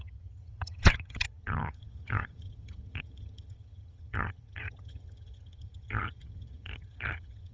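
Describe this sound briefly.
Underwater sound through a camera's waterproof housing.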